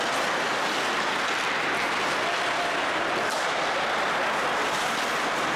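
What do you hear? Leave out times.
Ice hockey game in play.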